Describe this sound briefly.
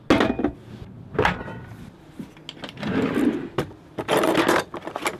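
Two sharp knocks.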